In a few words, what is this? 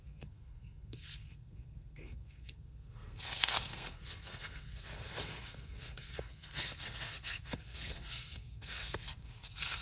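paper towel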